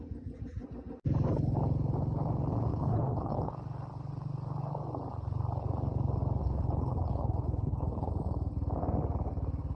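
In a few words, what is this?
motorcycle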